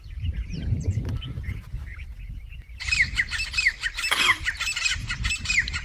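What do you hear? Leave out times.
Grey francolins calling during a territorial scuffle between rival flocks: scattered calls.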